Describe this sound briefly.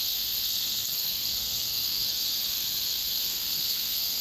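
A steady, high-pitched chorus of cicadas over the even hiss of rain falling on forest trees.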